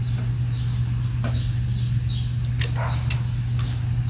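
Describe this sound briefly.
A few sharp clicks and snaps from pliers and a brass fitting being worked onto a plastic air line.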